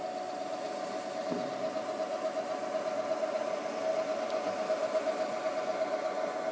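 Haas CNC vertical mill running, its spindle turning at 1,000 RPM while the axes feed the end mill slowly at 12 inches per minute, with a steady whine.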